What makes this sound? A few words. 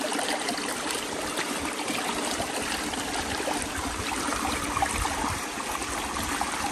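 stream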